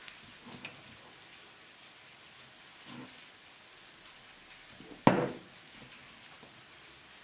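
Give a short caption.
A plastic server taps and scrapes against a ceramic baking dish as a piece of baklava is worked loose and lifted out. A few light clicks come early.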